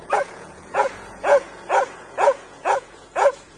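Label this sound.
dog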